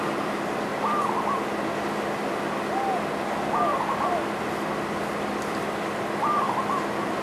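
A bird calling outside, repeating short rise-and-fall call notes in small groups every two to three seconds, over a steady low hum.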